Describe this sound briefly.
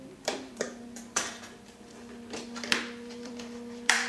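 Cardboard box being opened by hand: a series of sharp taps, snaps and scrapes as the lid and inner flaps are pulled apart.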